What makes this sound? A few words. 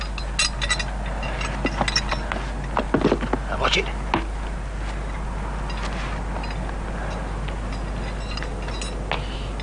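knocking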